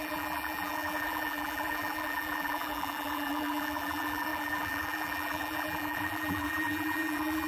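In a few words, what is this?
drill press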